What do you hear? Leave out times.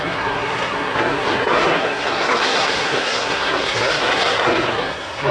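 Hydraulic demolition excavator working steadily while its grapple tears into brick and concrete walls; broken masonry and timber crash and clatter down again and again.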